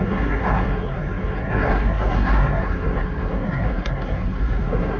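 Freight train of covered hopper cars derailing: a heavy, continuous low rumble with irregular louder crunching surges as the cars pile up, and a sharp click near the end.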